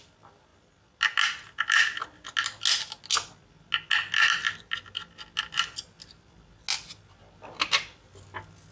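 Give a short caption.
Screwdriver taking the screws out of a laptop hard disk's metal caddy: scattered light metallic clicks and clinks.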